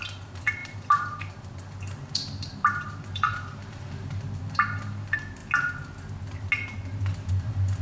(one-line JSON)
{"title": "Chapel of the Chimes, Oakland, CA, USA - Chapel of the Chimes Fountain", "date": "2016-01-10 03:15:00", "description": "Recorded with a pair of DPA 4060s and a Marantz PMD661", "latitude": "37.83", "longitude": "-122.25", "altitude": "51", "timezone": "America/Los_Angeles"}